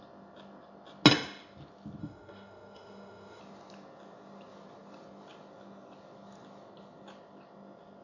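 Close-up eating sounds of a meal of fried fish and rice eaten by hand: faint scattered mouth and finger clicks, one sharp loud click about a second in, and a few smaller knocks near the end. Under it all runs a steady machine hum.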